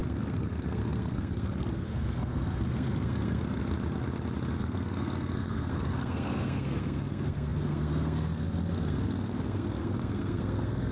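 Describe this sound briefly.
Honda Valkyrie F6C's flat-six engine running steadily at cruising speed, heard from the handlebars with wind and road noise. Its pitch rises briefly late on.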